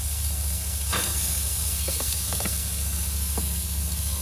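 Marinated jerk chicken pieces sizzling on a hot gas grill, with a steady low rumble underneath. Several sharp clicks of metal tongs as pieces are laid on the grate, the loudest about a second in.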